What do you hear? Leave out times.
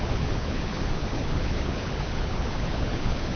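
Roar of the Horseshoe Falls at close range.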